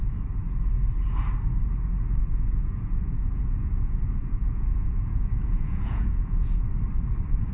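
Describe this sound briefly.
Car driving along a road.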